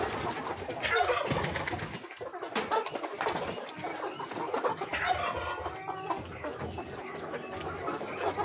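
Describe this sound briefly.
A flock of brown laying hens clucking, with many short calls overlapping throughout and a few sharp clicks among them.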